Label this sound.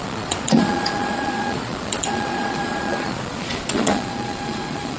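stepper motor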